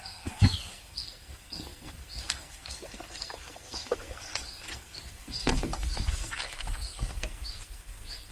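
Knocks and handling noise in a small fishing boat as a long bamboo rod is worked, with a sharp knock early on and a louder stretch of low rumbling when the rod is raised. Behind it, a faint high, falling chirp repeats evenly about twice a second.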